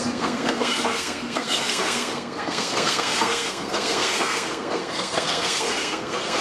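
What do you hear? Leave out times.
A train running through a station, its wheels clattering over the rail joints in a repeated rhythm under a steady hum.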